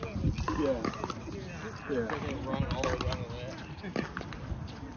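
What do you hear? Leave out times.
Pickleball paddles hitting a hard plastic ball in rallies: sharp pocks at irregular intervals, with faint voices behind them.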